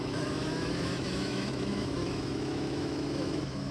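Dirt bike engines running at a steady pitch while riding, heard from on the rider's own bike with other dirt bikes alongside.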